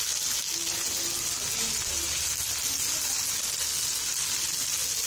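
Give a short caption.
Samosas deep-frying in hot oil in a frying pan.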